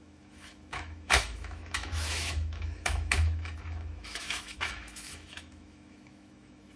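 Stampin' Up! paper trimmer cutting white cardstock: a series of sharp plastic clicks and knocks, the loudest about one and a half seconds in, with short scraping swishes between them as the blade carriage runs along the rail and the sheet slides over the trimmer base.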